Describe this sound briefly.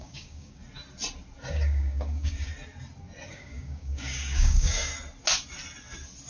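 A man breathing hard from exercise, one forceful breath after another through pull-ups and bodyweight squats.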